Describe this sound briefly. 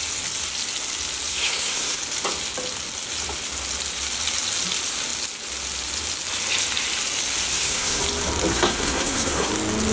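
Breaded plantain slices sizzling as they shallow-fry in hot oil in a cast-iron skillet: a steady crackling hiss. A few light taps of a utensil against the pan can be heard.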